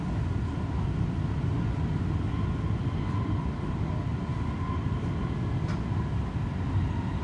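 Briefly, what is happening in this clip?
Seibu 40000 series electric train running, heard from inside the car: a steady rumble of wheels on rail and running gear.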